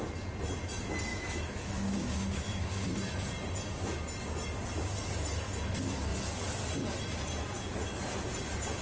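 Freight train's open-top coal hopper cars rolling past close by: a steady rumble of steel wheels on the rail, with clacks every second or so as wheels cross rail joints.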